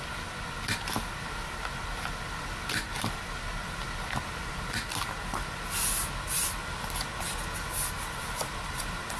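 Handheld corner-rounder punch snapping through a postcard and cardstock three times, about two seconds apart, each loud snap followed by a softer second click; each snap rounds off one corner. Paper rustles briefly after the third.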